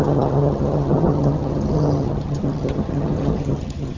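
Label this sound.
thunder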